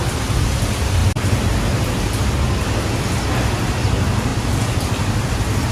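Steady rain, a dense, even hiss with a low rumble underneath, broken by a brief dip about a second in.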